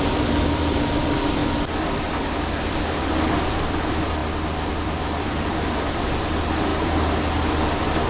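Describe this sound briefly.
Steady noise of a working ramen kitchen, with cookers and ventilation and a low hum throughout.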